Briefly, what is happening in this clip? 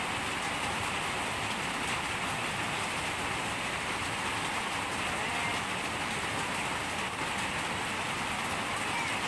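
Steady rain falling, an even, unbroken patter.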